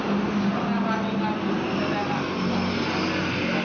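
A motor vehicle's engine running, a steady low hum that grows stronger in the second half, under background voices.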